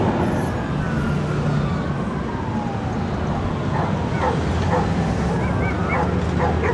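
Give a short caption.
A steady low engine hum runs throughout.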